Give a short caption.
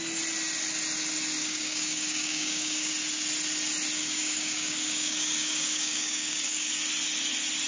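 Paint spray gun hissing as the trigger is held, fed by the steady whine of its air-supply motor.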